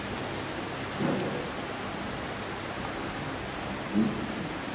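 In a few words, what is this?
room tone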